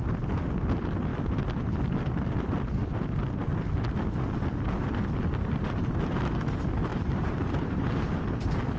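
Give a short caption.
Heavy wind buffeting the microphone of a phone held out of a moving train's window, over the steady running noise of the train.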